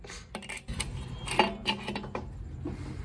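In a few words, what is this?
amplifier board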